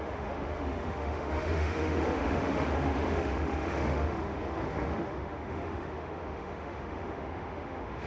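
Hankyu 8300 series electric train running through a subway tunnel, heard from inside the car: a loud steady rumble of wheels on rail with a hiss that eases a little about halfway through.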